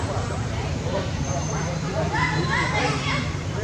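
Indistinct voices, with a run of high, arching calls about two to three seconds in.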